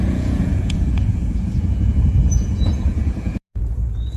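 Steady low outdoor background rumble, with a few short high chirps and a brief rising chirp near the end; the sound drops out for an instant about three and a half seconds in.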